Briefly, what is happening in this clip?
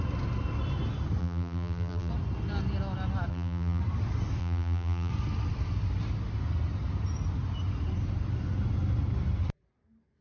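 Road and engine noise heard from inside an open-sided auto-rickshaw in heavy traffic: a steady loud rumble with car and motorbike horns honking now and then.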